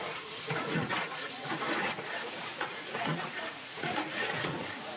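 Long-handled metal ladle stirring and scraping chopped onions and okra around a large metal pot, the vegetables sizzling as they fry. The scraping strokes come irregularly, about one every second or so, over a steady sizzle.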